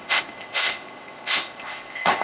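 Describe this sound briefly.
Short puffs of compressed air from a can of canned air, blowing alcohol ink across Yupo paper. There are about half a dozen brief hisses.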